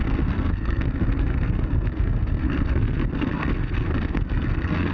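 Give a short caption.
ATV (quad bike) engine running steadily at riding speed along a bumpy dirt track, with frequent knocks and rattles from the bumps.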